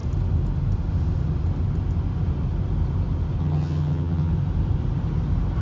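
Steady low rumble of a car driving, engine and tyre noise heard from inside the cabin.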